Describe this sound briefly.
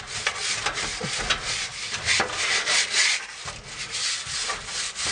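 A brush scrubbing the fins of an air conditioner's A-coil (evaporator coil), a run of quick, rough rubbing strokes with a couple of short pauses.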